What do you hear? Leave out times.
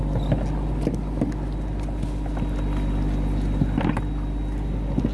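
A boat engine running steadily, a low even drone.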